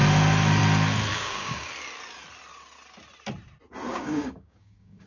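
Corded handheld power tool running and cutting a notch into a wooden frame, with a steady motor whine over the rasp of the cut. It is switched off about one and a half seconds in and winds down over the next couple of seconds, followed by a few knocks as it is handled.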